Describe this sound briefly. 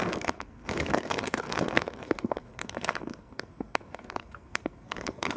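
Thin clear plastic bag crinkling as hands handle it, in irregular bursts with short pauses.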